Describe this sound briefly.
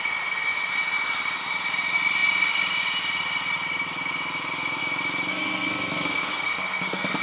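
Twin General Electric F404 turbofan engines of an F/A-18D Hornet fighter as it taxis along the runway: a steady high-pitched jet whine over a rushing noise.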